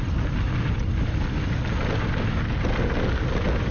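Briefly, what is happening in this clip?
Mountain bike riding down a trail: a steady low rumble of wind buffeting the camera's microphone, mixed with the rattle and hiss of tyres and frame over the ground.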